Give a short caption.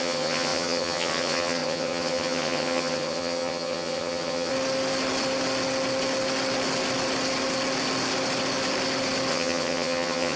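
Paper napkin making machine running with a steady motor whine over mechanical clatter.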